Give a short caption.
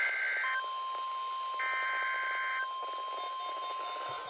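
NOAA Weather Radio receivers sounding an Emergency Alert System tornado watch.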